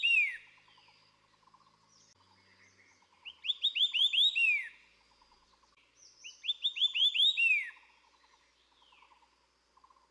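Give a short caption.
White-eared sibia singing.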